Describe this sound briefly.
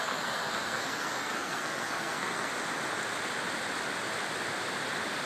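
Mountain stream running over stones and small riffles: a steady rush of water.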